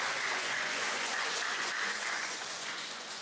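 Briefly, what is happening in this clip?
Audience applauding.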